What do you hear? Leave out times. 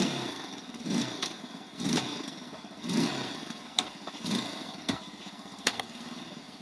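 Minsk X250 motorcycle's single-cylinder four-stroke engine starting.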